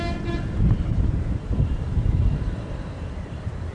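A vehicle horn gives one short toot at the start, followed by a low rumble of road traffic.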